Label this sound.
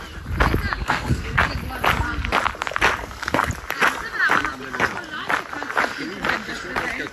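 footsteps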